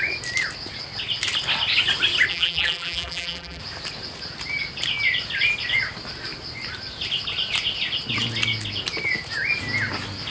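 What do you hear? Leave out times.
Forest ambience.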